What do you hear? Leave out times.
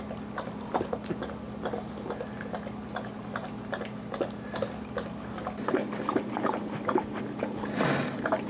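Young Boxer puppies mouthing and chewing on each other.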